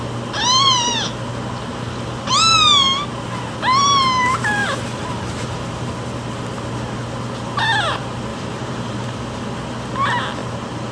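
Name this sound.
kitten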